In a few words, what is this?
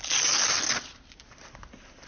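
fabric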